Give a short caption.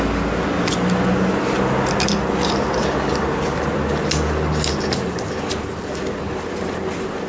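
A small plastic spinning-top toy handled on a wooden tabletop.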